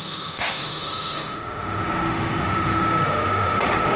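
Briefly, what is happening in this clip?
TIG (argon) welding arc from a Multipro TIG 200A-SA on stainless steel tube.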